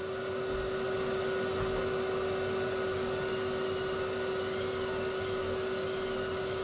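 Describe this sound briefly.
Electric long-handled drywall sander and its attached shop vacuum running together while the sanding pad works dried joint compound on the wall.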